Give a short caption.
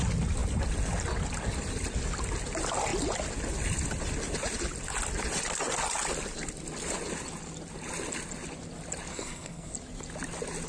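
Water splashing and sloshing as a person wades through shallow floodwater and pushes a bamboo polo fish trap down into it.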